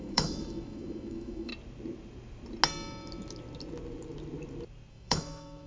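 A thin stream of water trickling into a nearly empty clear plastic cup, with three sharp drop-like plinks about two and a half seconds apart.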